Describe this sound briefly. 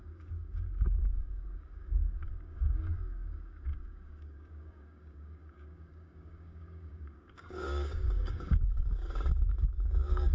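Kart engines on the grid: first camera handling and scattered knocks.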